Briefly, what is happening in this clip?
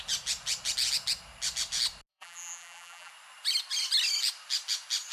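Parakeets calling: repeated sharp, high chirps and squawks in quick clusters.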